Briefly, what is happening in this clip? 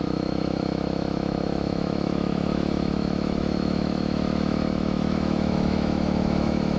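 Engine of a 2010 Yamaha WR250R, a single-cylinder four-stroke, running at a steady cruising speed, heard from the rider's helmet camera.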